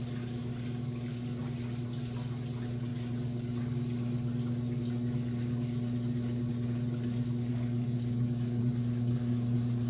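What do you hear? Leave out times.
Washing machine running, a steady motor hum with the sound of water moving through it.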